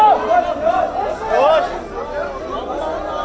The protest in Istanbul still continue, everyday police water cannon trucks and several squadron of policemen over-equiped are positionned in Istiklal .
Istiklal street is one of the more frequented street in Istanbul, activist are screaming their dissatisfaction and are backed by the rest of the people.
Beyoğlu/Istanbul Province, Turkey, August 2013